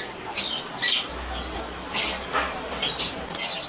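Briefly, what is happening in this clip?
Small birds chirping repeatedly with short high calls.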